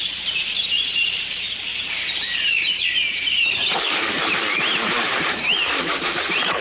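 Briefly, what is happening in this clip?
Small birds chirping and singing continuously in many short high calls.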